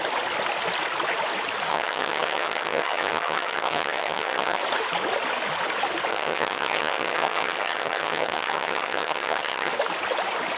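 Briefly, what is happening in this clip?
Fast water rushing steadily down an open aqueduct flume, a continuous even rush.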